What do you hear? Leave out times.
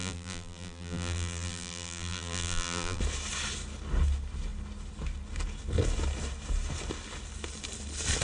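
Reformed blocks of iron oxide powder and cornstarch being crushed, with dry, gritty crumbling crunches and fine crackles, uneven and continuing throughout.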